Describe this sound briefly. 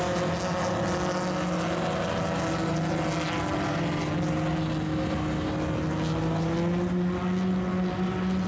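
Dirt-track stock cars running practice laps, their engines rising and falling in pitch as they come off and on the throttle through the turns.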